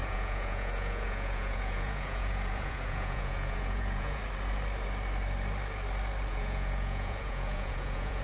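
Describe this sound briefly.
Diesel engine of a Bull Challenger CH 76 backhoe loader running steadily under load while the front bucket dozes sand, its pitch wavering slightly up and down.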